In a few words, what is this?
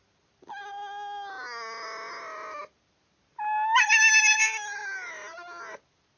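dog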